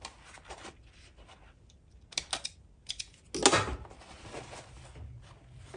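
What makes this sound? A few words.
sewing machine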